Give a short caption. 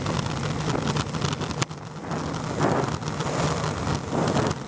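Longboard wheels rolling over asphalt in a steady rumble, with wind buffeting the microphone.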